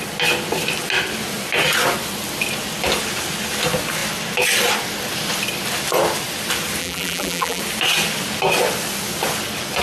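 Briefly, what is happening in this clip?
Wooden spatula stirring and tossing noodles in a metal wok.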